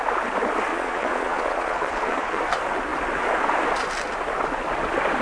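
Steady rushing wash of sea water along the hull of a sailing yacht running downwind under sail, with no engine running.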